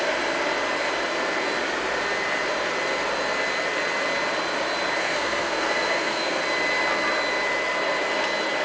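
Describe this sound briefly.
Liectroux Q5 robot vacuum cleaner running.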